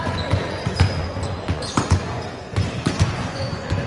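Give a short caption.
Volleyballs being hit and bouncing on a wooden sports-hall floor during warm-up: many irregular slaps and thuds, with players' voices chattering in the background of a large indoor hall.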